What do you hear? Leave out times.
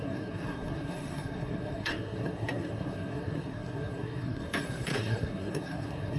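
Dawlance mechanical-dial microwave oven.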